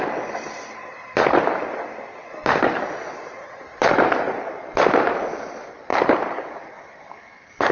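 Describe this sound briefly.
Fireworks going off.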